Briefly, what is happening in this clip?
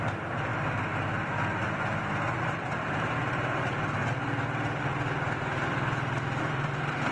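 Turbocharged diesel engine of a Case light pro stock pulling tractor running hooked to the sled.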